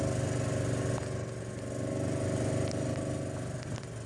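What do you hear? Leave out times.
Motor vehicle engine running steadily at low speed.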